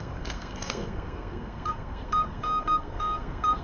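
Keypad beeps from a handheld phone as a number is keyed in: about seven short beeps, all at the same pitch and unevenly spaced, starting about halfway through. A faint click comes before them.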